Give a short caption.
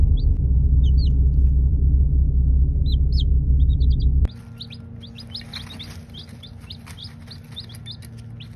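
Baby chicks peeping: many short, high, rapid peeps that run on without pause.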